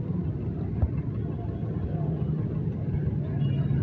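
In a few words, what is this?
rumble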